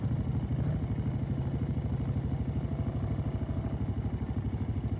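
ATV engine idling close by with a steady, even throb.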